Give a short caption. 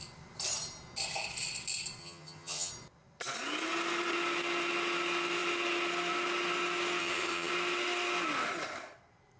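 Coffee beans rattle and click as they are poured into the stainless steel cup of a Russell Hobbs electric blade coffee grinder.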